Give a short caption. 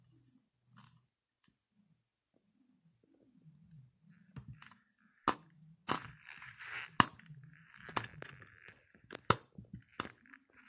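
Irregular sharp crackles and snaps of a 30-volt arc where a metal clip touches a carbon rod taken from a pencil, with softer rustling between them.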